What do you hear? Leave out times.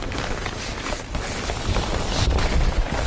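Rustling of the stiff, noisy fabric of a Carinthia Survival rain suit as the wearer pulls the strap at a trouser-leg cuff and straightens up.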